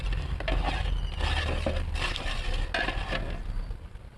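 Metal cooking utensil knocking and clinking against a large pot several times, over a steady low rumble.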